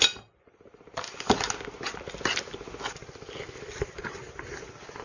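A fork scraping and clicking against a stainless steel mixing bowl as flour and lard are stirred together for pastry: soft, scattered clicks and crumbly scraping, with a short break in the sound about half a second in.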